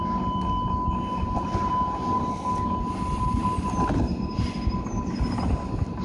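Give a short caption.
Hamburg U-Bahn DT5 train standing at the platform, humming.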